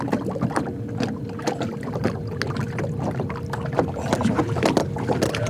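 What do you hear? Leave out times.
Electric trolling motor on a fishing boat running with a steady whine, while small waves lap and slap against the hull.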